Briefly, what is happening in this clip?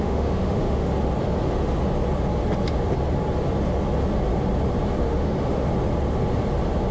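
Steady low rumble and rush of Boeing 777-200ER flight-deck noise with the aircraft's systems running during pushback.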